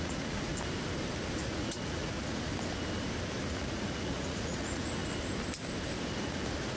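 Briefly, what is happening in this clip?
Heavy rain falling steadily, an even hiss with a few sharp drip clicks.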